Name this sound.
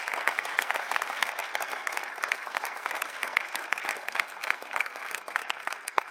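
applause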